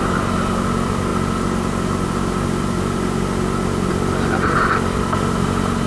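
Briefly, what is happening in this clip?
Motorcycle engine running steadily at low revs, faint, while the bike creeps along in slow traffic.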